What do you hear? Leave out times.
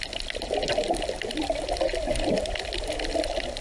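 Underwater sound through a submerged camera.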